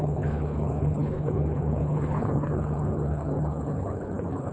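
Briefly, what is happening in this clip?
Small boat outboard motor running steadily at low speed.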